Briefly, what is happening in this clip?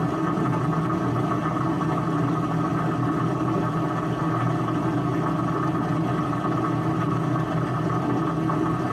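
Steady whirring hum of a running machine, even in level throughout.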